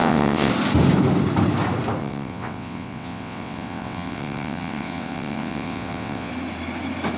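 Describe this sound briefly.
Diesel engine of a Hyundai crawler excavator running steadily.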